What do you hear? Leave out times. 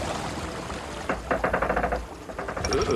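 Water gushing out of a freshly opened wooden sluice gate and pouring onto the paddles of a water wheel.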